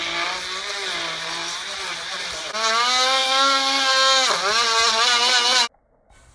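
Electric die grinder with a Ninja rotary carving bit running and cutting into dry wood as a steady motor whine. About 3 s in the whine jumps higher and louder as the speed is raised on a variable-speed foot pedal. It sags briefly and recovers, then cuts off abruptly near the end.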